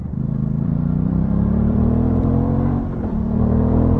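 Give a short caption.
Aprilia Tuono 660's parallel-twin engine, heard from the rider's seat, running at a steady road speed.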